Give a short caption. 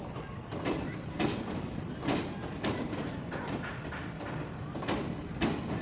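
Indian Railways passenger coaches rolling past, their wheels clacking over the rail joints in a run of knocks, often in pairs, over a steady rumble.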